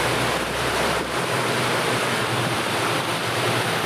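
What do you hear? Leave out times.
Motor yacht under way on open water: the steady rush of water and wake with a low, steady engine hum.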